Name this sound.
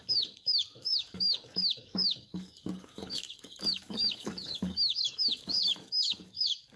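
chick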